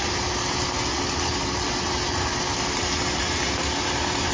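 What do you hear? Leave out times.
Electrogas welding arc burning on thick steel plate: a steady crackling hiss with a constant hum underneath.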